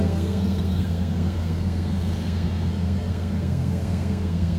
Soundscapes > Indoors
Someone cutting glass and fusing it in a workshop. Recorded on phone.